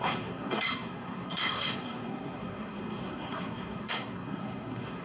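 Ceramic plates and dishes clinking against each other and the rack as they are lifted out of a dishwasher: about five separate clinks, two of them ringing briefly.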